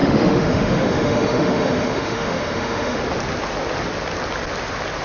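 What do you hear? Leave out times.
Thunderstorm: rain falls steadily throughout.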